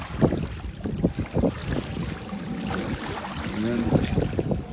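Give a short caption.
Wind buffeting the microphone in uneven gusts, over small waves washing in across shallow sand at the water's edge.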